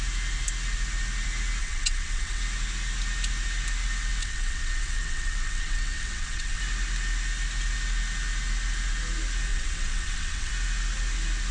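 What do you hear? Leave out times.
Honda Vezel engine idling steadily, a constant low rumble with a faint steady high whine over it, left running while its dual-clutch transmission carries out the synchroniser learning step of a calibration after a clutch replacement.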